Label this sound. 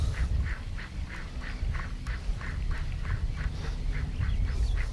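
fishing reel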